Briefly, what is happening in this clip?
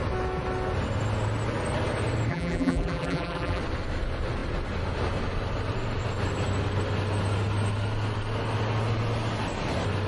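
Truck engine running steadily.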